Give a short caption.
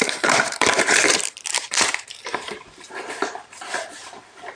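Trading card pack wrappers being crinkled and torn open by hand, in dense rustling bursts.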